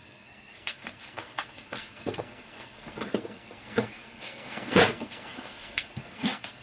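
Handling noise: an irregular run of clicks and knocks of small objects being set down on a desk, the loudest about four and a half seconds in, over a faint steady hiss and hum.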